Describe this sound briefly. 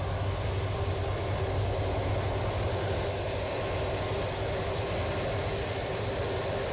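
Twin Rolls-Royce Trent 700 turbofans of an Airbus A330-200 at takeoff power as the airliner rolls down the runway: loud.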